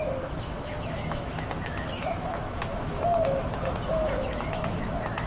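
Wild birds calling: short wavering call notes repeated over and over, with fainter higher chirps and scattered sharp taps.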